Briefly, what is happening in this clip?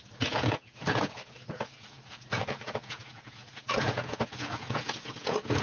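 Dishes being washed by hand at a tap: irregular clinks and knocks of cups and utensils against each other and a plastic basin, with some water splashing, over a faint steady hum.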